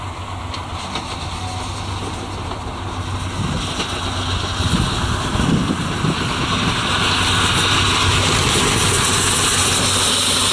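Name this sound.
train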